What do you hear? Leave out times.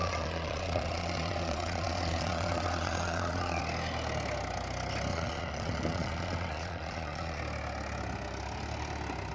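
Mahindra 475 DI tractor's four-cylinder diesel engine running steadily under load while pulling a cultivator through dry soil.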